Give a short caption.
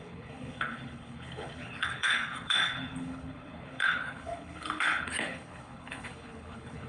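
Stainless steel bowl and small steel container clinking as a hand scoops and mixes ground peanuts and jaggery. About ten sharp, irregular metal clinks, each ringing briefly.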